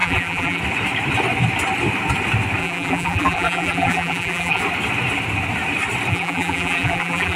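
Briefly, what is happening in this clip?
Diesel-powered mobile corn sheller running under load as whole, unhusked cobs are fed in: a steady, dense mechanical din of engine and threshing drum.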